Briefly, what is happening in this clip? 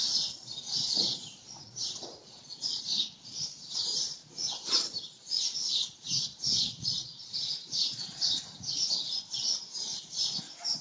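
Small birds chirping, a dense run of quick, high, overlapping chirps that goes on without a break.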